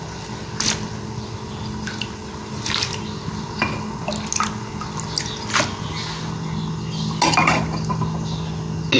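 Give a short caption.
Water heating in an electric cooking pot with pieces of snakehead fish, giving scattered small pops and drips over a faint steady hum.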